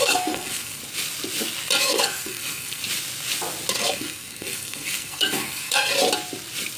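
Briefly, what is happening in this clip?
Metal spatula scraping and knocking against a steel wok as bread pieces are stir-fried, over a light sizzle. The strokes come irregularly, a few of the knocks ringing briefly.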